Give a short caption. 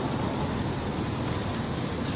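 Steady high-pitched insect drone, typical of crickets, with one unbroken shrill tone over a low, even background rumble.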